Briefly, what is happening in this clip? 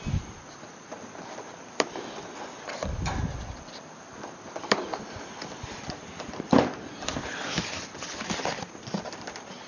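Cardboard and small plastic zip ties being fastened to a wire dog crate: scattered light clicks, taps and rattles of the wire.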